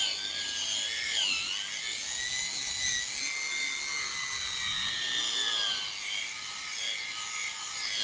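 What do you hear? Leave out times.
Small power sander running a sanding disc against a wet plastic headlight lens.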